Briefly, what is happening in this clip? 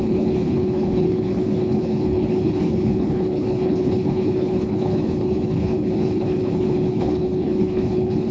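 Steady cabin noise inside a Boeing 767-400ER airliner in flight: a deep, constant rush of engine and airflow noise with a steady hum running through it.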